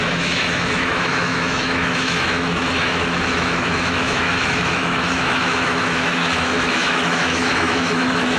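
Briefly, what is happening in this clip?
ATR 42-600 twin turboprop, its Pratt & Whitney PW127 engines and propellers running steadily at taxi power as it taxis and turns on the runway: a continuous propeller hum with an engine whine.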